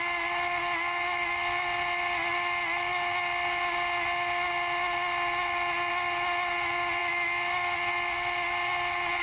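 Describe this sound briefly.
MiniXE radio-controlled flying wing's motor and propeller running at a steady high speed in flight, a loud, even whine heard close up from the airframe, its pitch wavering slightly now and then.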